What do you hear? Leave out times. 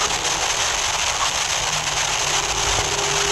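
Steady faint hiss of static with a low hum underneath.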